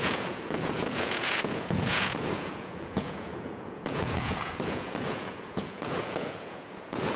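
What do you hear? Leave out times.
Aerial fireworks going off in rapid succession: a dense run of sharp bangs and pops that overlap one another, broken by a few brief lulls.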